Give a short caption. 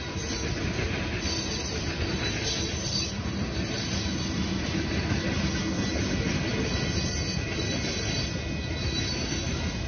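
Union Pacific freight train of covered hopper cars rolling past a grade crossing: a steady rumble and clatter of steel wheels on the rails.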